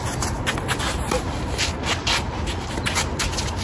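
Tennis rally: one sharp racket-on-ball hit with a brief ringing ping about a second and a quarter in. Lighter scuffs and taps of players' footsteps on the court come before and after it.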